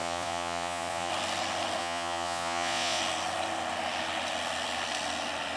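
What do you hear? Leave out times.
Case IH CVX175 tractor engine running steadily while the tractor pulls a six-furrow Kuhn reversible plough.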